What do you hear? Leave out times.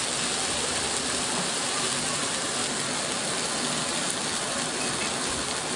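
Beef burger patties and an egg in a ring mould sizzling on a hot flat-top griddle: a steady frying hiss with a few short clicks scattered through it.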